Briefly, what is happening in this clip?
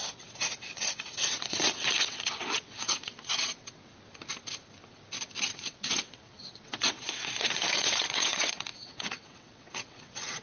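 Blunt, not-yet-sharpened grafting knife dragged and pressed through thin paper in repeated rasping strokes, the paper rustling and tearing rather than being cleanly sliced, the sign of a dull edge.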